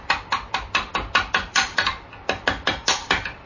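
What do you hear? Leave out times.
Soft-faced mallet tapping a rocker shaft into a Yamaha XS650 cam cover to seat the rocker arm. A few scattered light taps come first.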